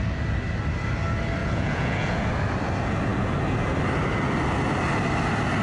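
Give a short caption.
Jet airliner's engines spooling up in a rising whine that levels off into a high steady whine. Loud, steady jet engine noise builds under it as the plane accelerates along the runway on its takeoff run.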